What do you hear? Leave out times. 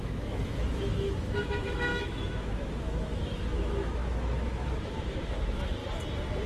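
Road traffic: a steady low engine rumble.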